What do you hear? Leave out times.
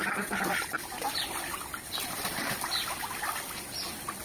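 Domestic ducks quacking.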